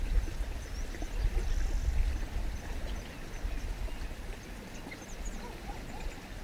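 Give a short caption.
Outdoor countryside ambience: a low, uneven rumble under an even hiss.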